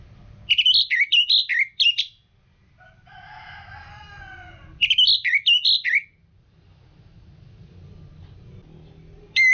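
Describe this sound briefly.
Orange-headed thrush singing.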